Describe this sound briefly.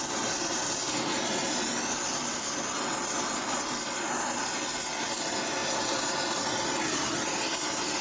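Gas torch flame hissing steadily as it is played over an aluminum panhead cylinder head, heating it.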